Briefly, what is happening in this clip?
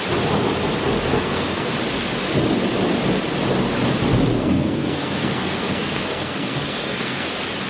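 Torrential rain pouring steadily.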